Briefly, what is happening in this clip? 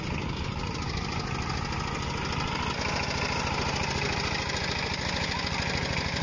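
Two-wheel tractor (power tiller) engine running steadily with a rapid pulsing beat while it ploughs wet mud.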